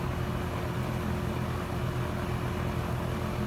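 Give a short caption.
1980s Lakewood Model 223 box fan running on medium speed: a steady motor hum with the even rush of air from the blades.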